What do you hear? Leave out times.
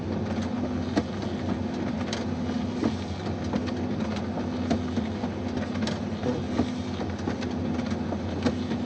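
Kyocera Ecosys laser printer running a double-sided print job.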